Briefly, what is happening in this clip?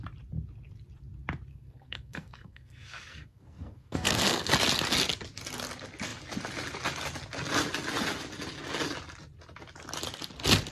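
Close-up chewing of lo mein noodles, with small wet mouth clicks.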